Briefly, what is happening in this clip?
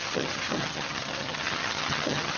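Fireworks going off: ground fountains hiss and crackle without a break while firework cakes fire shot after shot, with sharp reports and bursts in quick, irregular succession.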